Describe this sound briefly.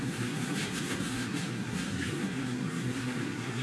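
Paintbrush scrubbing and rubbing paint over a dried, textured modeling-paste surface, a soft irregular scratchy brushing. A low steady hum sits underneath.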